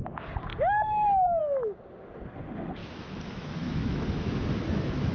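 Whitewater heard from a kayaker's GoPro plunging through a waterfall drop: first a muffled rumble with a few clicks and a brief tone that rises then falls, as the camera is buried in the foam. About three seconds in, the rushing hiss of the rapid comes through clearly as the camera clears the water.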